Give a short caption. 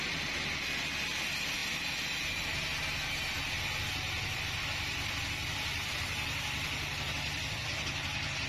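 Band sawmill (Bandsaw36) running with its blade ripping lengthwise through a mahogany log.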